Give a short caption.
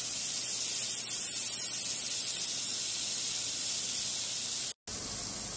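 Marinated beef and chicken skewers sizzling on an electric tabletop grill, a steady hiss with a couple of light clicks from metal tongs.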